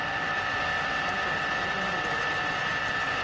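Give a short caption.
8-axis CNC drilling machine running in automatic mode, drilling pitch-circle holes in a cast housing: a steady machine whine made of several held tones, unchanging in level.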